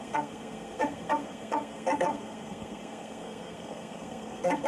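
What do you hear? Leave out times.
Original Macintosh's built-in 400K 3.5-inch floppy drive reading the system disk during start-up: irregular bursts of short, pitched clicks and chirps as the head steps and seeks.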